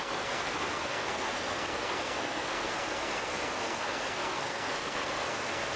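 Steady heavy rain pouring down, an even hiss of falling water.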